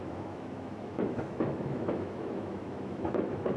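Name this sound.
fireworks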